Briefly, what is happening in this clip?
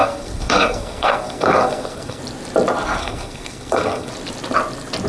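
A spoon stirring uncooked elbow macaroni in a pot of boiling tomato sauce.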